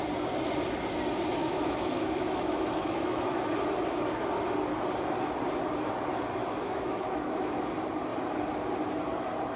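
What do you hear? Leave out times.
Steady running noise of a Singapore MRT Thomson-East Coast Line train heard from inside the carriage while it travels at speed between stations: an even rumble with a low steady hum from the wheels and traction motors.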